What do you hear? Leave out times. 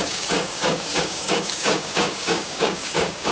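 Caledonian Railway 0-6-0 steam locomotive No. 828 chuffing as it hauls a train away.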